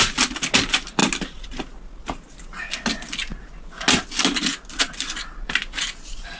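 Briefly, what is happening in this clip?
Dry sticks snapped underfoot on concrete: sharp separate cracks.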